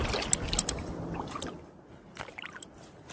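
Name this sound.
fishing reel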